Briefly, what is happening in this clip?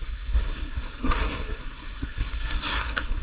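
Wind rumbling on the microphone.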